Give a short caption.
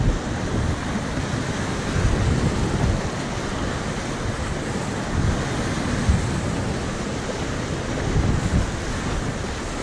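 Fast river water rushing and churning around a whitewater kayak, with irregular splashes of the paddle strokes. Wind buffets the microphone now and then as low thumps.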